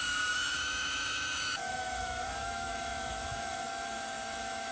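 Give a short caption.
A DJI Avata FPV drone hovering, its ducted propellers giving a loud, high whine. It cuts abruptly back and forth with a DJI Avata 2 hovering, which gives a noticeably quieter, lower-pitched whine.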